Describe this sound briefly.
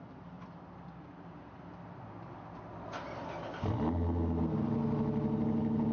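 A 2010 Dodge Challenger SE's 3.5-litre V6 through a Borla true-dual exhaust, heard at the tailpipe.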